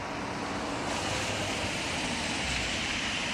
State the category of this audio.
Soundscapes > Urban